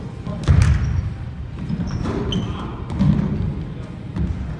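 A basketball bouncing and thudding on a hardwood gym floor during a scrimmage, the loudest thud a little under a second in. A few short high squeaks come about two seconds in.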